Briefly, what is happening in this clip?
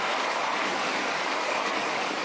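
A train running through the station.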